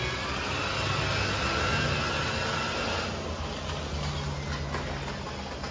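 Electric rotary car polisher running, its foam pad buffing polishing compound on painted car panels. A steady motor hum with a higher whine that stops about two and a half seconds in, leaving the lower hum.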